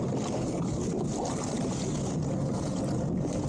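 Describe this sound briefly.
Boat outboard engine running steadily at idle, with wind noise on the microphone.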